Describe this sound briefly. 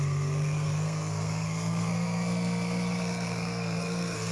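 Gasoline engine of an altered-stock 4x4 pickup running hard at high revs while pulling a weight-transfer sled.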